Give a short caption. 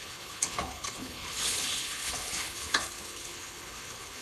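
Diced carrots and bell pepper sizzling in a stainless steel pan, stirred with a slotted spatula that scrapes and clicks against the pan.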